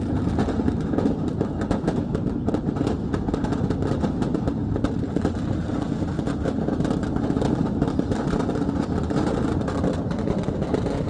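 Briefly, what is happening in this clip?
A shop's stock of firecrackers burning and going off: a dense, continuous crackle of small bangs and pops over a steady rush of noise.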